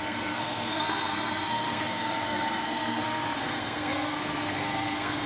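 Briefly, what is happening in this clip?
Jones & Shipman 1302 surface grinder running: its wheelhead motor and spinning grinding wheel give a steady, even hum with a couple of held whining tones.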